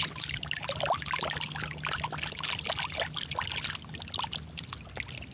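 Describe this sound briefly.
Water trickling through a shallow muddy channel.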